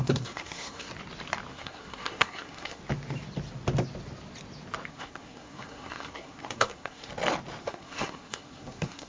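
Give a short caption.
Paper wrapping on a parcel being cut with scissors and torn off by hand: irregular crinkling, rustling and tearing.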